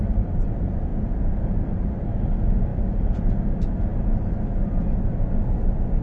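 In-cabin running noise of an MTR South Island Line S-Train under way: a steady low rumble from wheels and running gear, with a few faint clicks.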